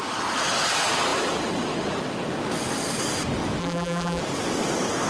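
F/A-18 Hornet jet engines running at high power on an aircraft carrier's steam catapult: a loud, steady rushing noise, with a brief higher hiss about three seconds in.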